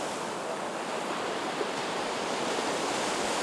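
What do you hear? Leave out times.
Sea surf washing in over the shore.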